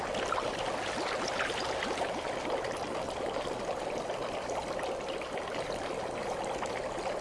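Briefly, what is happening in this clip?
Bath water trickling and bubbling steadily.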